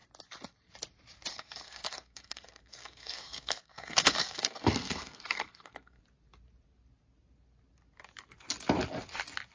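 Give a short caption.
Paper and cardboard jewellery packaging being handled and opened: irregular crinkling and tearing of paper, close up.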